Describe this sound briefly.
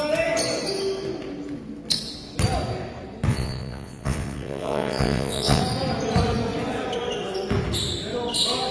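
Basketball bouncing and dribbling on a gym floor during play, a run of dull thumps that echo in a large hall, with indistinct voices from players and spectators.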